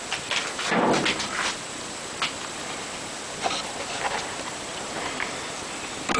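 Handling noise from a handheld camera being moved over an opened LCD TV: scattered light clicks and knocks, a short cluster about a second in and one sharp click near the end, over a faint steady hiss.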